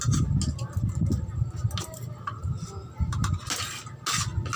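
A person eating close to the microphone: chewing and mouth sounds, with short clicks of a spoon and fork against the plate. A few sharper clicks come near the end.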